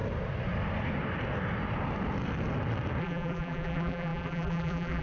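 Aircraft flying over in an airshow display, its engine noise loud and steady and heaviest at the low end.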